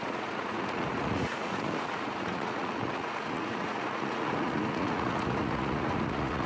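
Diesel locomotive's engine running steadily as it moves slowly toward the listener, under a steady hiss of rain.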